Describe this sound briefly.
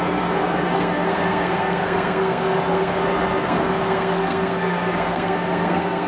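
SNCF BB 36000 electric locomotive standing with its cooling blowers and transformer running: a steady hum with several fixed tones that neither rise nor fall, with a few faint irregular clicks.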